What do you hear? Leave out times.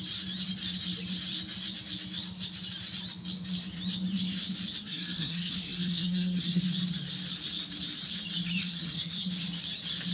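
Birds chirping and calling continuously over a steady high-pitched chorus, with a low hum underneath that swells now and then.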